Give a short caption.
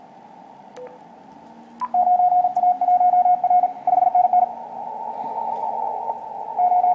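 Morse code (CW) received on an ICOM IC-7000 HF transceiver on the 15 m band.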